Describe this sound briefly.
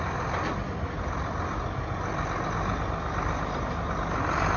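John Deere 8650 tractor's diesel engine running steadily as the tractor drives slowly, with a few brief sharper sounds scattered through.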